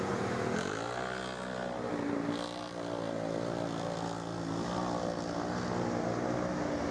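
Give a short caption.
Off-road 4x4 engines running and revving, pitch rising and falling over a steady lower engine note.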